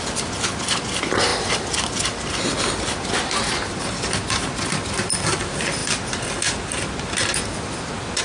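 Small screwdriver working the screws of a fibreglass quadcopter frame's top plate into its standoffs: faint, scattered clicks and taps of metal tool and parts, with one sharper click about four and a half seconds in.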